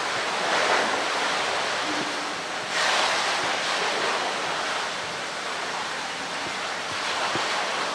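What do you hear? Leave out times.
A polar bear splashing into and swimming through its pool.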